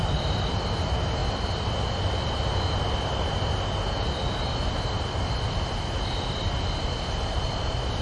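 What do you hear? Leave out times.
Crickets trilling steadily, one continuous high note with fainter pulsing chirps above it, over a low outdoor rumble.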